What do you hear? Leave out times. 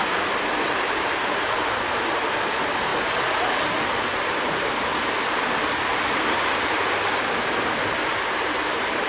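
EN57AKŚ electric multiple unit approaching on snowy track.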